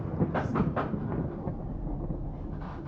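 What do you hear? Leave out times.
Thunder rumbling.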